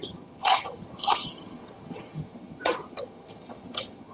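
Two sharp plastic clicks about half a second apart, then a few lighter ticks, as a Lenovo IdeaPad S410P laptop keyboard's ribbon-cable connector is released and the keyboard is lifted off the palmrest.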